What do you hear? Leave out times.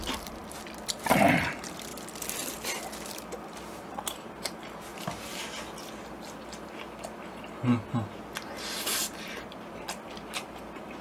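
Close-up eating sounds: chewing of pieces of fried pork with small wet clicks and squishes.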